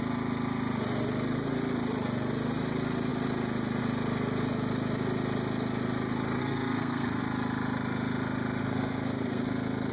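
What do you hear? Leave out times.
Craftsman riding lawn tractor's engine running steadily as the tractor is driven along.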